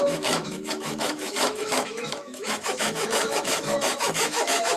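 Rapid back-and-forth rasping strokes on wood, about five or six a second, as a small pallet-wood part is worked.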